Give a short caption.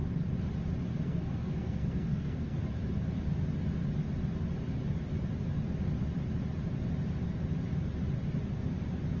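Air conditioner running: a steady, even low rumble that does not change.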